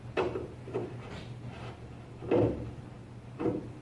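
A screwdriver knocking and clicking against the back panel of an old Zenith television as screws are worked loose. There are four or five short knocks, the loudest about two and a half seconds in.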